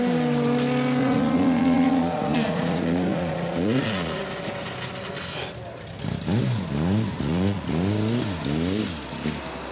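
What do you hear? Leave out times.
Several bilcross cars' engines revving hard, their pitch climbing and dropping again and again with gear changes, several engines overlapping, with tyres sliding on loose gravel.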